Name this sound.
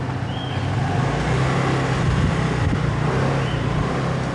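outdoor ambience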